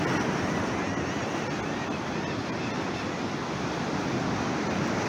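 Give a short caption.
Sea surf breaking and washing in over the rocks of a jetty.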